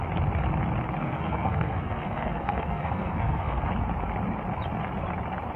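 Steady rain pattering, with a low rumble under it.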